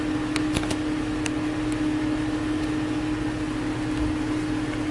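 Steady mechanical hum with one constant low tone, and a few light clicks in the first second and a half.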